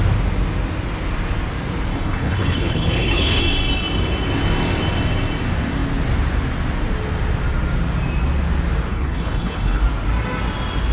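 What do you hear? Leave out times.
A steady low rumble of background noise, of the kind road traffic makes.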